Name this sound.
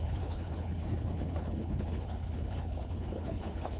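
truck engine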